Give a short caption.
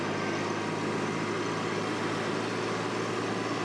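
TYM T264 compact tractor's diesel engine running steadily as the tractor drives across the field.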